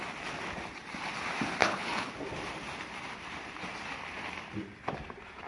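Rustling and crinkling of a black plastic garbage bag and paper wrapping as items are dug out and unwrapped by hand, with one sharp crackle about one and a half seconds in.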